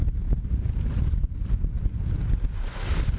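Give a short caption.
Wind buffeting the microphone, a heavy low rumble, with the sea washing below.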